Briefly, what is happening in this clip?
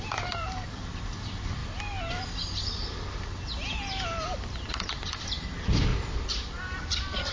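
A cat meowing softly in short, repeated calls, with birds chirping in the background. A few sharp clicks.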